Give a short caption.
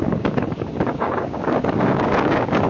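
Wind buffeting the microphone of a camera riding on a moving motorbike.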